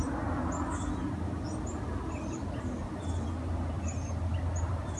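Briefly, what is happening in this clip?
Small birds chirping in short, scattered high notes over a steady low hum.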